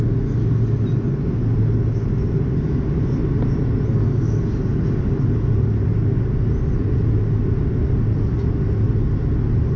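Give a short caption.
Steady low rumble of an Airbus A330's engines and rushing air, heard inside the passenger cabin during the approach.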